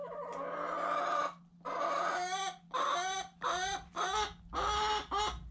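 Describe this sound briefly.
A chicken cackling loudly.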